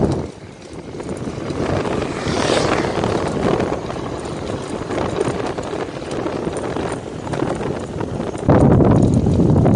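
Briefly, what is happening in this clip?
Wind buffeting the microphone of a camera carried on a moving bicycle.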